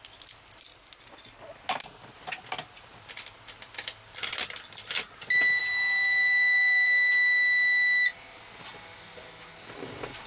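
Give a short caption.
Keys jangling and clicking.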